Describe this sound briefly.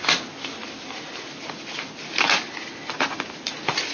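Sleeved Yu-Gi-Oh! cards being handled and set down on a rubber playmat: a few sharp card taps.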